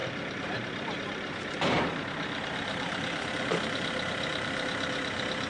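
A vehicle engine running steadily, with a sharp knock about two seconds in and a lighter one near four seconds.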